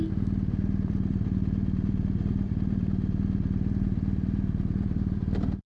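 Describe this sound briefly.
The stock boxer-twin engine of a 2017 BMW R1200 GS Rallye idling steadily at an even pitch.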